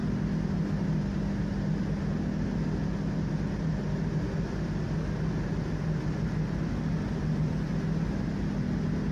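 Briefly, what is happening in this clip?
Steady low drone of a large container ship's machinery heard on its deck, with a constant rushing hiss over it.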